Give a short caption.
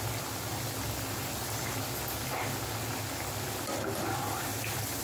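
Baby corn pieces deep-frying in hot oil in a kadhai, a steady sizzle; the pieces are still moist inside and not yet fully crisp.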